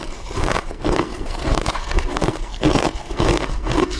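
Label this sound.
ice chewing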